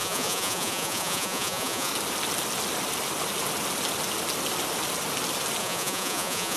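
Steady rain falling, an even hiss that holds at the same level throughout.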